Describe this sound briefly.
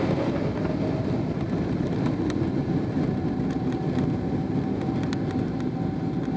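Cabin noise of a Boeing 777-300ER taxiing, with its GE90 engines running in a steady rumble.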